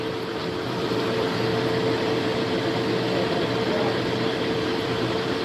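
Steady hum of a kitchen appliance's fan or motor running, with a constant mid-pitched tone.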